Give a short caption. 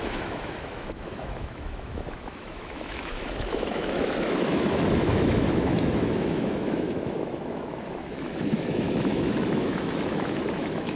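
Sea surf breaking and washing over a pebble and rock shoreline.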